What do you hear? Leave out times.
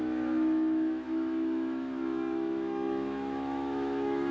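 Polaris RZR Pro R's four-cylinder engine at full throttle on an engine dyno with its stock header and exhaust, pulling under load as its pitch climbs slowly from about 7,000 to nearly 9,000 rpm.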